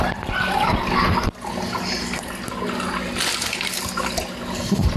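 Tap water running into a sink while fruit is washed, with several sharp knocks and clicks of things being handled, a few near the start and a quick cluster near the end.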